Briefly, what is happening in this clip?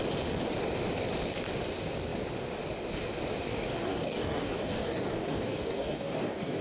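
Wind buffeting the microphone and water rushing and splashing past the hulls of a Corsair F31 trimaran sailing fast in a strong breeze, a steady noise that rises and falls with the gusts and spray.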